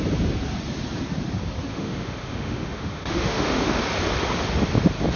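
Big surf breaking and washing up a sandy beach, with wind buffeting the microphone. About three seconds in, the rush of the surf gets fuller and hissier.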